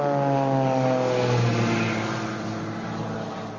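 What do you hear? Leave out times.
Aerobatic airplane's engine passing by, its pitch sliding down as it goes past.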